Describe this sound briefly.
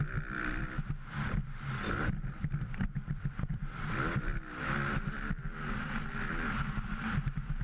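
Motocross bike engine revving, its pitch rising and falling as the rider works the throttle, heard through a helmet-mounted action camera with heavy wind buffeting on the microphone.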